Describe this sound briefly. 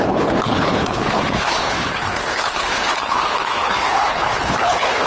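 Ice hockey skate blades scraping and carving across the rink ice, with several sharp clacks of sticks and puck.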